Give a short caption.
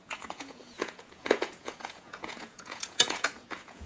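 Close-up biting and chewing of raw uncooked rice grains stuck to chewy jelly, in irregular crunches.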